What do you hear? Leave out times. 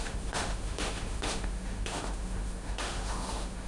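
Metal spoon stirring gram flour into ghee in a steel kadhai, scraping and clinking against the pan at irregular moments.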